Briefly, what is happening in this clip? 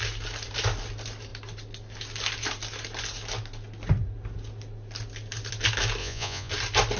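Foil wrappers of baseball card packs being torn open and crinkled by hand, in irregular bursts of crackling and tearing.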